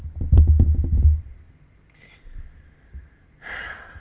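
A woman's heavy breathing and sniffing right against the microphone as she cries. Breath puffs blow onto the mic as a loud low rumble for the first second and a half, followed by a short sniff about two seconds in and another sharp breath near the end.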